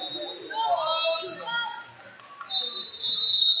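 A referee's whistle blown in one long, shrill blast starting a little under three seconds in, stopping the action as the wrestlers go out of bounds. Under it, the steady chatter of a crowd in a big hall.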